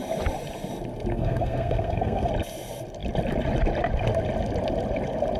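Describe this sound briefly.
Scuba regulator breathing heard underwater.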